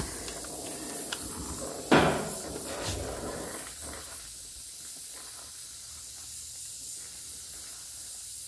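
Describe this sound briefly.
Oxy-fuel gas welding torch hissing steadily as its flame heats a fitting on a sheet-metal tank.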